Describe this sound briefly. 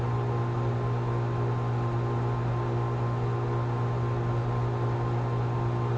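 Steady machine hum: a constant low drone with a few fixed higher tones over an even hiss, unchanging throughout.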